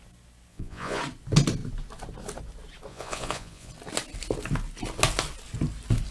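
Plastic shrink wrap on a cardboard card box crinkling and tearing under gloved hands, in a run of short rustles that starts about a second in.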